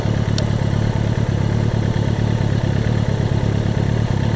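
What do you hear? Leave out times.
Motorcycle engine running steadily under loud rushing wind noise, as heard from a moving bike.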